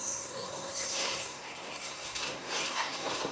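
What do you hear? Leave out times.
Heil Rapid Rail automated side-loader garbage truck on a CCC LET2 chassis: the engine runs as the truck pulls up and stops, with air-brake hisses and high brake squeals.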